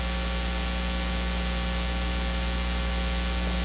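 Steady electrical mains hum with a buzzy row of overtones and a constant hiss.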